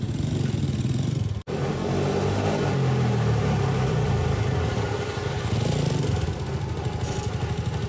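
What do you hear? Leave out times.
125cc dirt bike's single-cylinder engine running and being revved, its pitch rising and falling several times.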